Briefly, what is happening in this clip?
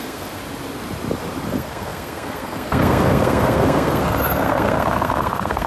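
Vehicle and street noise on a snowy road.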